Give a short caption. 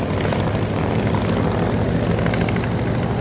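Piston engines and propellers of two vintage biplanes, a de Havilland DH.51 and a Southern Martlet, droning steadily as they fly past together.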